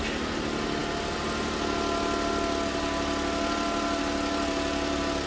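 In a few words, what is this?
car engine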